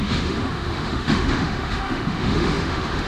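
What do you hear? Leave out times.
Kyiv metro train running over a bridge, heard from inside the car: a steady rumble of wheels on rails with scattered clicks from the rail joints and a faint steady whine.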